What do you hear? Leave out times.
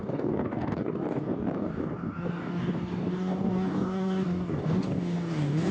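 Rally car engines revving hard on a gravel stage as cars pass in turn, the pitch climbing and dropping with gear changes and lifts off the throttle.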